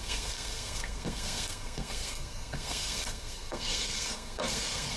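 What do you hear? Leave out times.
A bone folder rubbed back and forth over paper on a book board, a soft dry swishing.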